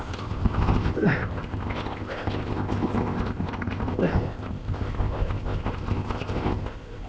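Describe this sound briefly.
Mountain bike being ridden along a dirt trail: wind buffets the microphone over the rush of the tyres, with frequent knocks and rattles from the bike.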